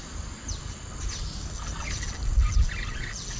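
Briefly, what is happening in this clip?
Tropical streamside ambience.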